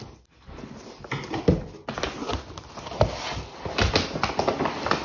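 Plastic mailer and packaging crinkling and rustling as a parcel is opened and unpacked by hand, with irregular crackles and clicks.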